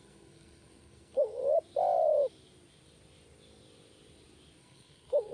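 Spotted dove cooing: about one and a half seconds in, one phrase of two quick rising notes followed by a longer held coo, and the next phrase beginning right at the end.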